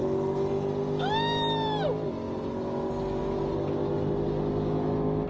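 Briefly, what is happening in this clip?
Car engine at full throttle, heard from inside the cabin during a roll race. Its pitch climbs steadily and drops sharply at each of about four automatic-transmission upshifts.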